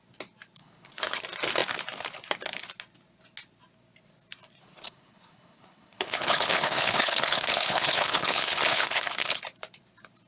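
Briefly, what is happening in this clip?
Plastic package of rice cakes crinkling as it is handled and turned over, in irregular bursts.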